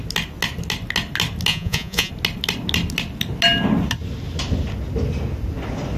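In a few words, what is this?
spoon and bowl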